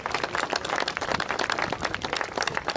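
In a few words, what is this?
applause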